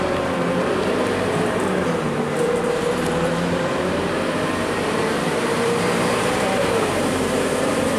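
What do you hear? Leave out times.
Scania K230UB bus's nine-litre five-cylinder diesel idling, heard from inside the saloon.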